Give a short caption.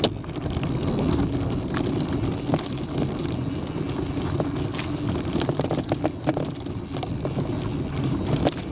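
Mountain bike riding over a rough dirt and gravel trail, heard from a camera on the bike: a steady rumble of knobby tyres on the dirt with frequent clicks and rattles from the bike and loose stones, and some wind on the microphone.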